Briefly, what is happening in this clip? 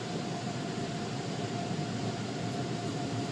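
Automatic car wash tunnel machinery heard from inside a car.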